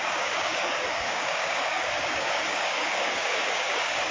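Steady rushing of a swollen, muddy river in spate: a constant, even hiss of water with no breaks.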